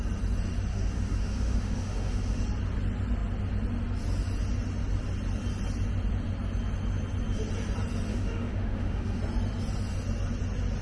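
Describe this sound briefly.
Steady, loud low rumble with a faint hum, like machinery or an engine running.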